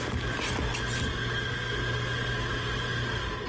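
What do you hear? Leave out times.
Paper bag and packaging handled, with a run of rustles and small clicks.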